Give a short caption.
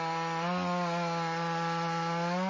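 Pinkway 63cc two-stroke chainsaw ripping a log along the grain at full throttle, its pitch wavering as the chain loads up in the cut.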